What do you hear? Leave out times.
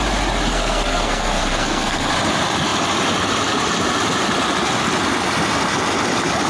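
Muddy water rushing steadily through a breach blown in a beaver dam, the backed-up pond draining down a channel.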